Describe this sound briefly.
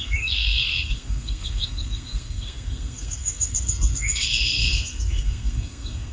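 Wild birds calling.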